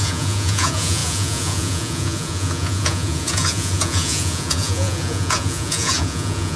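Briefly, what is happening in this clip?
Shrimp and chopped vegetables sizzling in a hot wok while a slotted spatula stirs and scrapes them, knocking against the pan at irregular moments. A steady low hum runs underneath.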